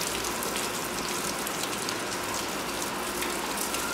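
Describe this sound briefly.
Shower running in a tiled shower stall: a steady hiss of spray with many sharp spatters and drips as the water hits the tiles and a body.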